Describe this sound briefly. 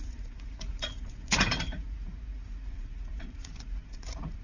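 Hands handling a leather shoe whose sole has been removed, fingers scraping and picking along the welt: small scrapes and clicks.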